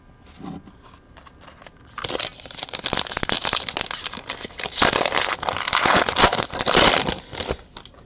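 Foil wrapper of a Diamond Kings baseball card pack being torn open and crinkled: a dense, uneven crackling that starts between one and a half and two and a half seconds in and lasts about five and a half seconds. A few light taps of cards come before it.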